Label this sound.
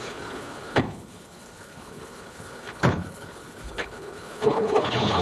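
car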